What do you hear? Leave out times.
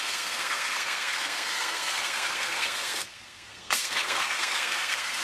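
Sandblasting gun, fed by an air compressor, blasting abrasive onto a Derbi moped frame.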